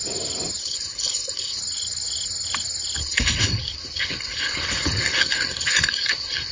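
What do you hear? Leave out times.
The bolt of a youth bolt-action rifle being worked by hand: sharp metallic clicks and clacks at irregular intervals, with soft handling knocks. Insects chirr steadily in the background.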